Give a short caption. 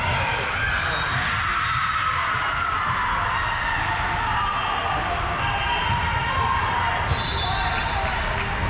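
Busy sports-hall din: many voices talking and calling, with balls bouncing on the hardwood courts, all echoing in the big hall. Now and then short high-pitched tones cut through.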